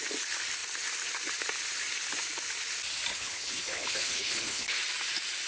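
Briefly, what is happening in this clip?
Bata fish curry sizzling in a pan on the fire: a steady hiss with scattered small clicks.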